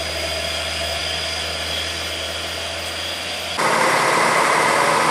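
Heavy diesel truck engines pulling up a hill: a steady low drone from a truck climbing away, then, after a sudden switch about three and a half seconds in, a louder engine from another truck coming up the bend.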